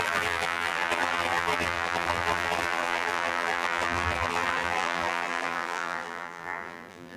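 Large audience applauding, a dense steady clapping that fades away over the last two or three seconds.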